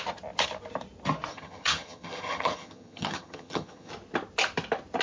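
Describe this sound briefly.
Clear plastic packaging handled by hand: a stiff plastic tray and a bag crinkle and click irregularly as a small die-cast model airliner is taken out.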